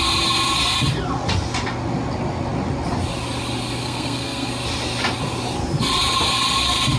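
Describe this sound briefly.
Haas VF-2 vertical machining center with a steady low hum.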